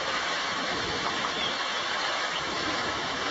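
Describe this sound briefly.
A small river flows steadily over a shallow riffle with a constant rushing sound.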